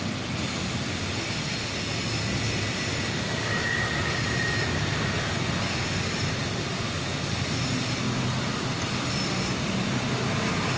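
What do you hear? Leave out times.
Stick (arc) welder running, the arc crackling and hissing steadily as a rod is welded onto the inner race of a scooter final-drive bearing to pull it out.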